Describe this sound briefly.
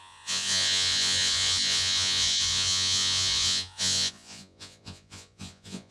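Dremel rotary tool running against a circuit board, grinding the green solder mask off the copper contacts.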